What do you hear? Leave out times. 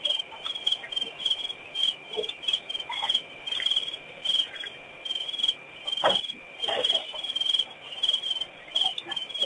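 Dusk chorus of chirping insects.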